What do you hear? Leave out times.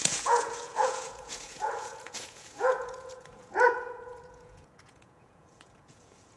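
Footsteps crunching along a forest trail.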